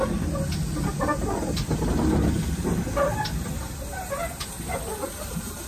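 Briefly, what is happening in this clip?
GWR 4575-class 2-6-2 tank locomotive 5553 rolling slowly past, steam hissing, with scattered clanks and clicks from its wheels and motion.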